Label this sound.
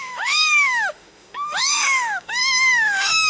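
kitten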